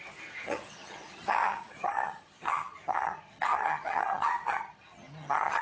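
A dog barking repeatedly: about ten short barks in quick runs, starting about one and a half seconds in.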